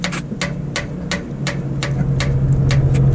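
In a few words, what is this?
engine lifter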